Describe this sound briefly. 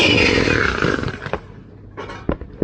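Electric hand mixer running with its beaters whisking sponge-cake batter in a plastic bowl.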